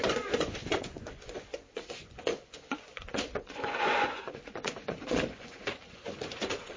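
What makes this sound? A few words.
paintball gun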